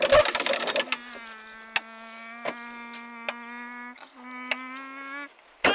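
A voice holding a buzzing hum on one steady low note close to the microphone. It breaks off briefly once and resumes a little higher. A rustling handling noise comes before it, and a few light taps fall over it.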